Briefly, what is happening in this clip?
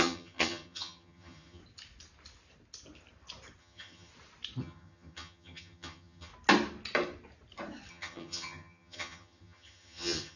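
Two people eating soup: spoons and chopsticks clinking on ceramic bowls, with slurping and chewing, in irregular bursts.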